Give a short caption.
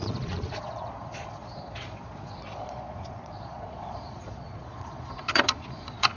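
A wooden ranch gate with a metal bolt latch rattling, clinking and knocking as people climb over it. The knocks come scattered.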